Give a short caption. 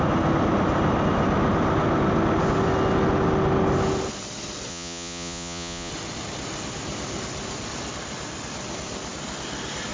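BR Britannia-class Pacific steam locomotive No. 70013 Oliver Cromwell standing at the platform, hissing steam steadily.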